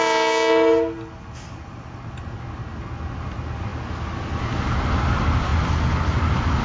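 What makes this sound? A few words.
diesel locomotive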